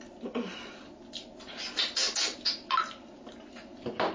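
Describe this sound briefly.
Close-miked eating.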